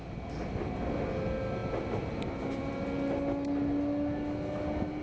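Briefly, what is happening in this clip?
Sotetsu 8000 series electric train running.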